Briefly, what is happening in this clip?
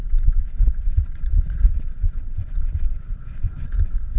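Mountain bike rolling over sandstone slickrock: a steady low rumble of ride and wind noise on the microphone, with many small knocks and rattles from the bike over the rock.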